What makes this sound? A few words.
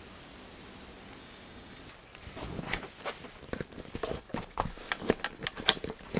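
air pump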